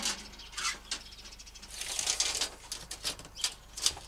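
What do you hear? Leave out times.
Scattered clicks and knocks of a curtain track and tape measure being handled.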